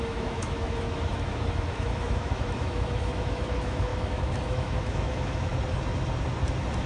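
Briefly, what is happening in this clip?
Steady low rumble of a motorcoach's engine and tyres on the road, heard from inside the passenger cabin.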